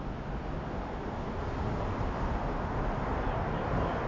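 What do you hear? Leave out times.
City street traffic noise heard from a moving bicycle.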